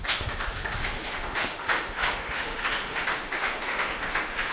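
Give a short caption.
Audience applause.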